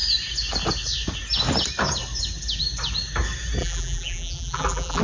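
Birds singing in rapid runs of short sweeping chirps, over a steady high insect drone, with a few faint knocks and clicks about halfway through.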